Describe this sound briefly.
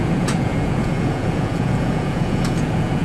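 Steady low rumble of an Airbus A380 in its climb after take-off, with four faint sharp clicks scattered through it.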